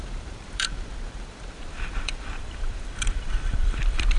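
Wind rumbling on the camera microphone, louder near the end, with a few sharp clicks and taps of a fishing rod and reel being handled.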